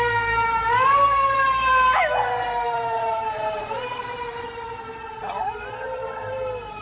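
A passing emergency vehicle's siren sounds one long, slowly falling tone that jumps back up twice, while a Shiba Inu howls along with it, its voice breaking into short upward yelps a couple of times. The sound cuts off abruptly at the end.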